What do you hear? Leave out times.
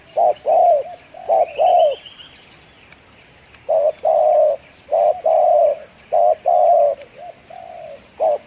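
Spotted dove cooing hard: rapid runs of short, low coo notes in long bouts with a couple of brief pauses, the excited display coo Vietnamese keepers call "gù".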